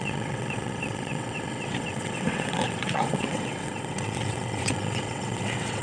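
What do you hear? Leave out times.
A campfire of dry sticks crackling with a few sharp pops.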